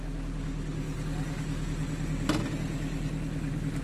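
A motor running steadily with a low hum, and one sharp knock about two and a half seconds in.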